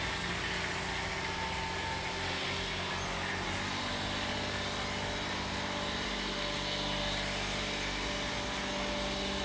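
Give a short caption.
Engine of a Toro TriFlex triplex greens mower running steadily as the mower is driven off.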